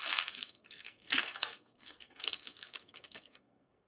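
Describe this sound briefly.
Foil wrapper of a Topps Finest baseball card pack being torn open and crinkled.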